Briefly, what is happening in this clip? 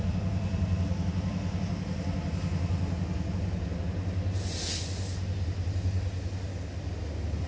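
Canadian Pacific diesel locomotive and its train of cars rolling past, a steady pulsing low rumble of engine and wheels. A few brief hissing bursts cut through it at intervals.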